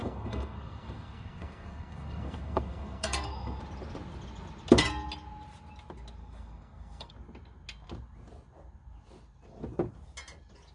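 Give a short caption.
Hand tools working on a bolt in a pickup's engine bay: scattered metallic clinks and knocks, a couple of them ringing briefly.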